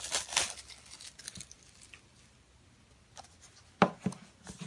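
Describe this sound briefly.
Clear plastic shrink wrap being picked at, torn and peeled off a Blu-ray steelbook case.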